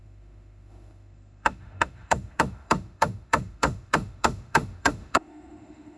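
Claw hammer driving a nail into a wooden board at the roof edge: about a dozen sharp, evenly paced blows, roughly three a second, stopping abruptly.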